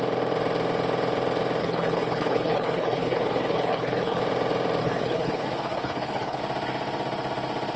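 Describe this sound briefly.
Hartridge Toledo HEUI Master injector test bench running an automatic test on a Powerstroke 7.3 HEUI injector.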